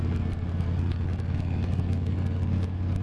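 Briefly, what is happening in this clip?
Harley-Davidson touring motorcycle's V-twin engine running steadily at highway cruising speed, with wind and spray from the wet road.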